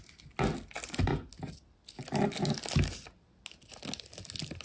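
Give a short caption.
Plastic one-touch magnetic card holder and plastic packaging handled in the hands: irregular crinkling and sharp clicks, in clusters with a few short pauses.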